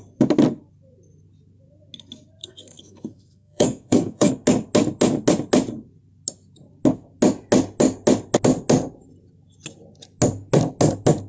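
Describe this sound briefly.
Hammer blows on a rusty steel masonry trowel laid on a steel block, metal striking metal.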